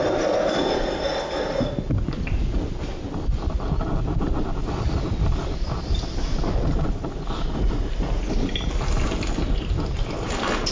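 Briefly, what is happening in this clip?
Wine tasters breathing in and sniffing at their glasses.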